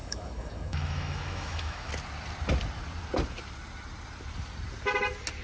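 Low rumble with two knocks as the phone is handled against clothing, then a short, steady horn toot about four and a half seconds in.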